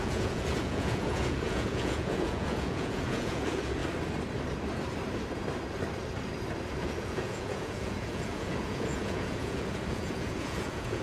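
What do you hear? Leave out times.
Loaded coal hopper cars of a freight train rolling past at steady speed: steel wheels running on the rails, with clickety-clack as the wheels cross rail joints.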